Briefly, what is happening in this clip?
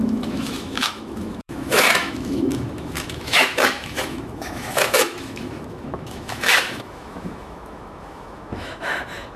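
Wide adhesive tape being pulled off the roll in a series of short, loud rips, some coming in quick pairs.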